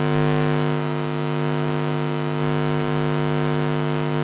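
Steady electrical hum: a constant buzzy stack of tones, strongest low down, with no other sound over it.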